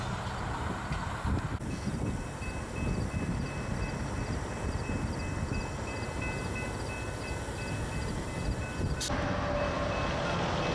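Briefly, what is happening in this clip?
Heavy diesel excavators working on derailed container cars: engines running under steady noise.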